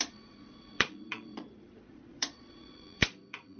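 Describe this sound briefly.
Orion 100C micro-arc pulse welder tack-welding two razor blades together: a quick, irregular series of sharp snaps, about a dozen, each one a weld pulse arcing against the steel.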